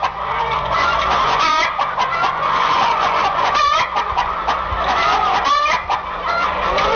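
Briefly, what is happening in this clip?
A flock of chickens clucking and squawking all together, loud and continuous.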